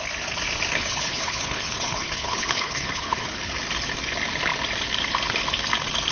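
Thin trickle of water running down a rock face, a faint steady rush of water.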